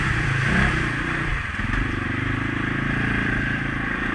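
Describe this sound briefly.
A CFMOTO CForce 500S ATV's single-cylinder engine running under way.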